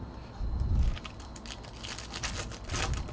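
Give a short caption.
Foil wrapper of a Topps Chrome UEFA jumbo trading-card pack crinkling faintly as it is handled and opened.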